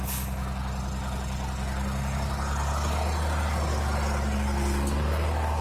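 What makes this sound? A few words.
engine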